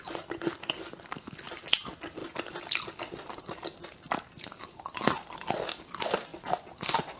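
Close-up biting and chewing of a piece of filled dark chocolate bar: irregular crisp crunches and snaps throughout, with a few louder cracks.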